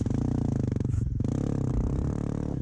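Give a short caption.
Single-cylinder dual-sport dirt bike engine running under way.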